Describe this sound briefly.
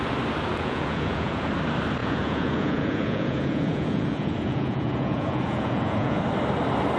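Heavy truck and trailer driving along the highway: a steady engine drone and tyre noise as it approaches.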